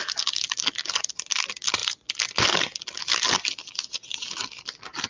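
Foil trading-card pack being torn open and crinkled in the hands: a run of crackling rustles, with the loudest rips about two and a half and three and a half seconds in.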